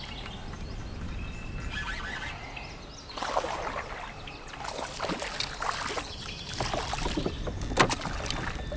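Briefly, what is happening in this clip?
A hooked bass splashing at the surface as it is fought from a kayak.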